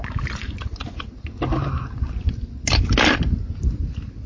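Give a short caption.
Hands sloshing and splashing in shallow muddy water, with scattered small clicks.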